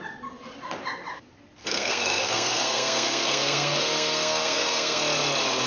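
Chainsaw starts up suddenly about one and a half seconds in and then runs steadily and loudly. A few light clicks come before it.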